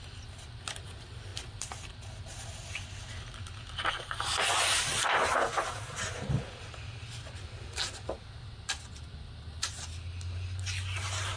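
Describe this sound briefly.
Pages of a paperback coloring book being flipped, with paper swishes and rustles at irregular intervals.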